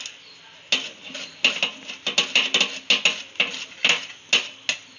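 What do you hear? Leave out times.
Raw banana being pushed back and forth across the slicing blade of a stainless steel grater, cutting round chips.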